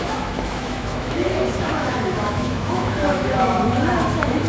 Provintia 赤崁樓 - Stepping on the wooden stairs
Visitors stepping on the wooden stairs and video playing. 遊客踩踏木製樓梯與介紹影片播放